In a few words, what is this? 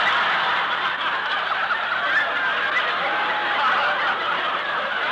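audience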